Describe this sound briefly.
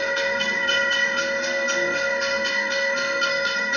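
Railroad crossing bell ringing steadily.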